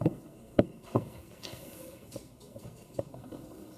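Plastic toy pony figure tapped along a wooden tabletop as it is walked: three sharp knocks in the first second or so, then a faint tick near the end.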